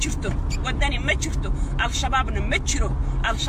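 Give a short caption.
A woman talking at length inside a car, over a steady low rumble of engine and road noise.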